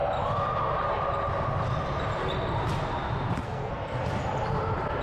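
Volleyball game in a gym hall: a steady din of play, with three sharp slaps of the ball, one after another, about halfway through.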